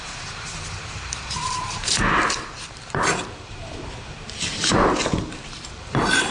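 Chef's knife cutting through an onion onto a wooden cutting board: four separate cuts, each ending in a sharp knock of the blade on the board.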